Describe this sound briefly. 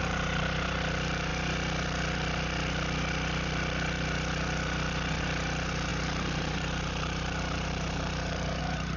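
Small Hangkai four-stroke outboard motor running steadily under way.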